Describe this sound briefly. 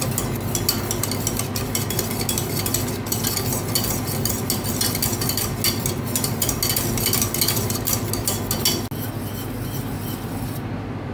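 Wire whisk beating a flour mixture in a stainless steel saucepan.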